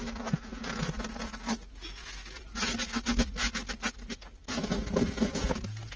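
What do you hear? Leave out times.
Paper towel rubbing and scraping crumbs across the bottom of a wooden drawer, in uneven strokes.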